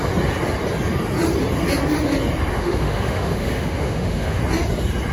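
Container wagons of a freight train rolling past: a steady, loud rumble of wheels on rail. A few brief, faint high squeaks sound about two seconds in and again near the end.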